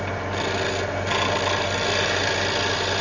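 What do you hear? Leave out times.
Skew chisel cutting a spinning myrtlewood cylinder on a Delta 46-460 wood lathe: a steady scraping shave of wood over the constant hum of the lathe motor. The cut breaks off for a moment several times as the tool is lifted away.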